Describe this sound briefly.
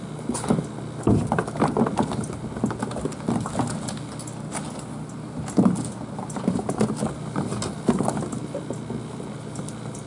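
Six-week-old kittens scampering and wrestling on a hardwood floor: scattered light paw patters, scuffs and small thumps against the floor and the cat scratcher beds.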